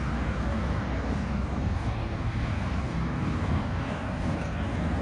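Steady low rumble of street traffic, with no barks or voices standing out.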